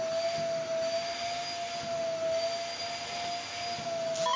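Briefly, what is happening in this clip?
Vacuum cleaner running steadily with a constant high-pitched whine, its hose nozzle held against a basset hound's coat.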